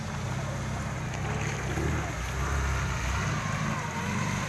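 Off-road 4x4's engine running steadily as it drives through a shallow muddy stream, with an even hiss of moving water over the low drone.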